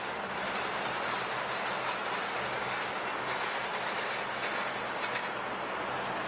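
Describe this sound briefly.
Jet airliner engines running: a steady, loud rush of noise that neither rises nor falls.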